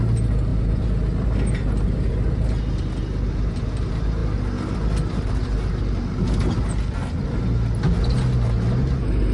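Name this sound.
bus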